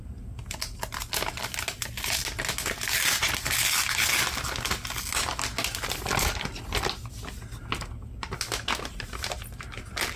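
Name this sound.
plastic bag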